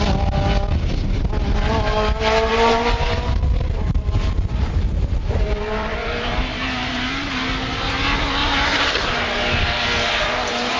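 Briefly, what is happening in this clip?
Rally cars at full throttle on a tarmac stage, one after another, engines revving high and dropping as they shift and brake for the bends.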